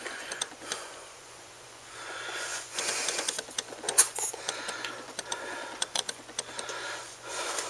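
Small handling sounds of a fiber-optic jumper connector: light clicks and soft rubbing as it is pulled from a video inspection scope's port, its end face wiped dry, and plugged back in near the end.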